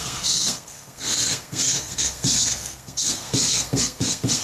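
Sharpie permanent marker drawing lines on a sheet of paper: a string of short scratchy strokes with brief pauses between them.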